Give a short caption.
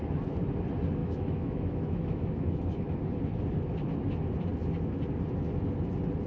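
Steady cabin noise inside an Airbus A321 in flight: the even drone of the jet engines and air rushing past the fuselage, deep and constant, with a faint steady hum above it.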